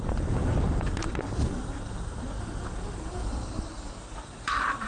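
Chicken and sausage frying on a plough-disc griddle over a gas burner, a steady sizzle. Two sharp clicks come a little over a second in, and a brief louder burst of sizzle near the end.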